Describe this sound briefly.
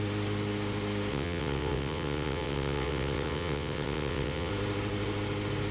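Audi RS5 DTM race car's V8 engine heard from inside the cockpit. It revs up briefly.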